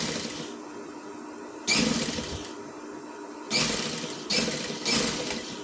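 Sewing machine stitching a fabric border in short runs: five spurts of about half a second to a second each, with brief pauses between as the cloth is repositioned.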